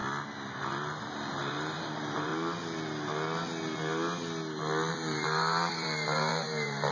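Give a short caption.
Small dirt bike's engine revving up and down over and over as the throttle is opened and closed, its pitch rising and falling in quick swings.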